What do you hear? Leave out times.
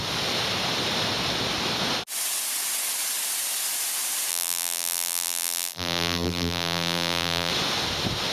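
Waterfall on a mountain stream, water rushing steadily over rock.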